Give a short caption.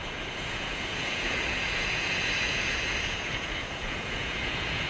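Surf breaking and washing on a shingle beach in strong wind, a steady rushing noise with wind buffeting the microphone.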